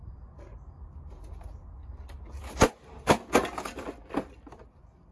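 A plastic vacuum cleaner slammed onto asphalt in a durability smash test: one sharp hit about three seconds in, followed by three more clattering knocks over the next second and a half.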